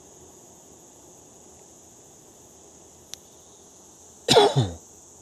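A person coughs once, loud and harsh, about four seconds in, over a steady high chorus of night insects such as crickets.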